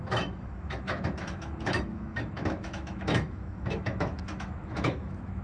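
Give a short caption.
Flatbed trailer strap winches being cranked tight with a winch bar.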